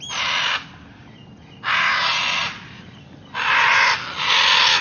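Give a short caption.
Macaw screaming.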